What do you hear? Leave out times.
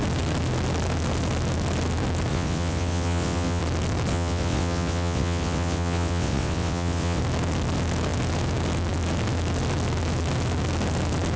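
Great Lakes biplane's piston engine and propeller running steadily in cruise flight, a loud unchanging low drone with wind rushing over the exposed microphone.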